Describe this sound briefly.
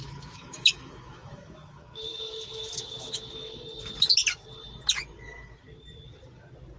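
Fischer's lovebirds giving short high-pitched chirps, scattered singly.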